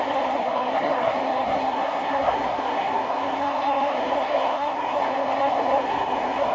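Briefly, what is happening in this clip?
Remote-control model construction vehicle running with a steady engine-like drone, holding an even tone with light clatter.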